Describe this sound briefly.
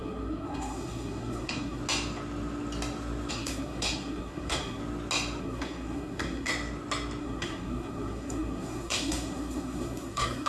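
Metal kitchen utensils clinking against a plate and pan.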